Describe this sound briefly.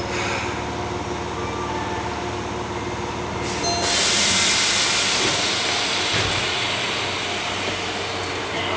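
Interior running sound of a Fukuoka City Subway 1000N series train with Hitachi 3-level IGBT-VVVF control: steady traction motor and inverter tones over wheel and track rumble as it runs toward a station stop.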